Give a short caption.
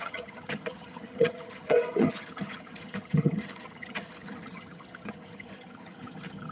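Irregular knocks, clacks and rustles of bamboo slats and debris being stepped on and moved about, with a few louder knocks among them.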